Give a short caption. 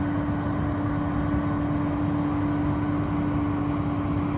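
Volvo wheel loader's diesel engine working hard while driving a front-mounted snow blower that throws snow into a dump trailer.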